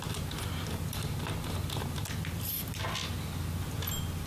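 Light, scattered clicks and ticks of a small screwdriver turning out a tiny screw inside an opened MacBook Pro laptop, over a steady low hum. The clicks thin out near the end.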